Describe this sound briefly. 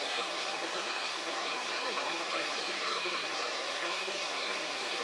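Exhaust fan of a homemade fume hood running steadily: a constant rush of air, a little loud, with a faint steady hum in it.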